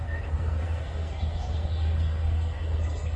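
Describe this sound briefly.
A steady low rumble with scattered short bird chirps and calls over it, some of them quick rising or falling glides.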